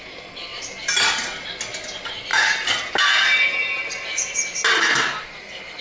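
Stainless steel lid and steel cooking pot clanking together as the lid is handled and set back on the pot: four sharp metallic clatters spread over a few seconds, one of them ringing briefly.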